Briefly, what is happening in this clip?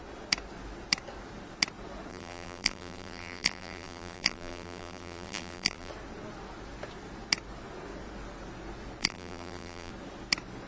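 Computer mouse button clicking as the smudge brush is clicked and dragged.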